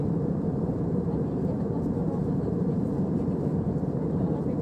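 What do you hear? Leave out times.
Steady roar of a jet airliner's cabin in cruise flight, engine and airflow noise heavy in the low end. Faint voices murmur under it at times.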